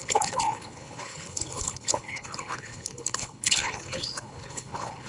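Unripe green lychees being washed by hand in a steel bowl of water: faint splashing with irregular soft clicks as the fruits knock together and against the bowl.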